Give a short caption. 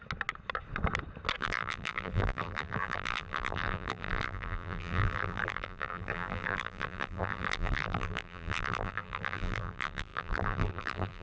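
Skis scraping and skidding down a mogul run, a continuous rough hiss of snow with a low rumble. Many sharp clicks and knocks run through it.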